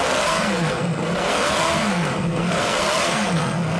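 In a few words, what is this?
motorcycle engine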